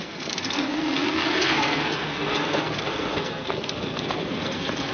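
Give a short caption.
Outrider Coyote electric ATV driving over rough ground.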